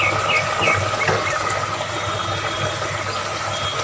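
A steady low hum, with a small bird chirping about five quick falling notes in the first second and a half.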